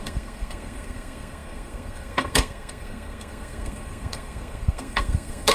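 Spatula clicking and knocking against a nonstick frying pan as a paratha is lifted and pressed: a pair of sharp knocks about two and a half seconds in and a quick cluster near the end.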